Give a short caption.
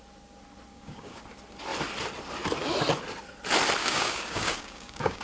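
Cardboard box flaps pulled open and plastic air-pillow packing rustled and crinkled by hands digging inside the box, with scattered sharp clicks of cardboard.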